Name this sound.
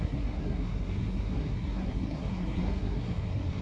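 truck engine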